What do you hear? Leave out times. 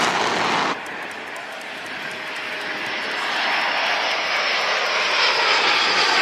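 Jet noise of Blue Angels F/A-18 Super Hornets flying overhead in formation, loud and steady.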